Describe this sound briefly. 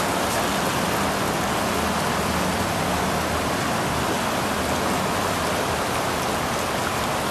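Steady rushing of a fast-flowing muddy river running high.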